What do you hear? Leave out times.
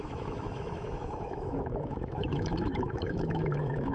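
Underwater sound of a diver breathing through a regulator.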